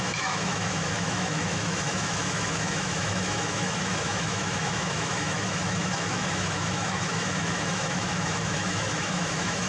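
Scallops sizzling steadily in hot oil in a frying pan, over a steady low hum. Chopsticks turning them make a brief tap about half a second in and a fainter one later.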